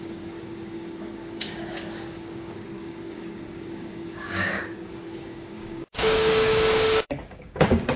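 Low kitchen room tone with a steady hum. About four and a half seconds in comes a short gasp from a person grimacing after downing a shot of liquor. Then a loud burst of hiss carrying a steady tone is cut in sharply for about a second and cuts off suddenly.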